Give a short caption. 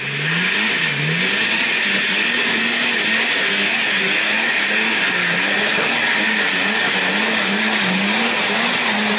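Nissan Patrol 4x4's engine revving up and down repeatedly as it climbs a steep slope of loose rock.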